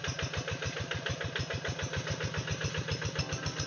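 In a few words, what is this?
diesel engine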